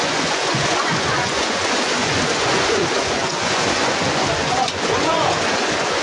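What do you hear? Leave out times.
A steady, loud hiss that sounds like rain, with scattered voices from a crowd underneath.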